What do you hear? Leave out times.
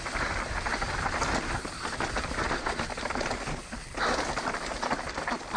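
Mountain bike tyres rolling fast over a rocky dirt trail covered in dry leaves: a constant crunching and clattering with many small knocks as the bike rattles over stones, over a low rumble of wind buffeting the camera microphone.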